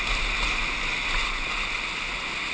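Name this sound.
river rapids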